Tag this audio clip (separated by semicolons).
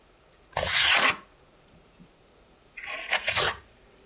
look; metal; occulus; door; close